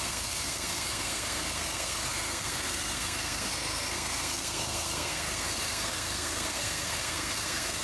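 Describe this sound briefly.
Air ambulance helicopter running on the ground before take-off: a steady turbine whine over a rush of engine and rotor noise.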